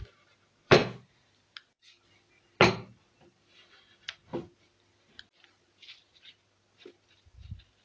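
Wooden cutting board of boiled potato wedges knocking against a tabletop as it is handled: a few separate knocks, the loudest about a second and about two and a half seconds in. Soft dabbing and rustling of a towel on the wedges near the end.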